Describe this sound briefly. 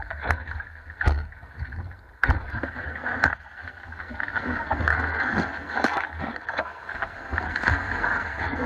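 Surf whitewater rushing around a surfboard as it rides broken waves, heard from a camera on the board's nose, with several sharp splashes of water against the camera.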